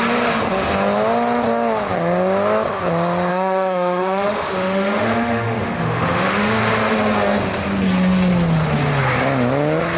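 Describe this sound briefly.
Mitsubishi Lancer Evolution rally car's turbocharged four-cylinder engine revving up and down over and over as the car slides through the turns, with its tyres skidding on the wet surface.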